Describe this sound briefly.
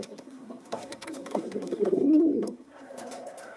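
Domestic pigeon cooing in courtship: about three low, rolling coos, each rising and falling, with a few light clicks between them.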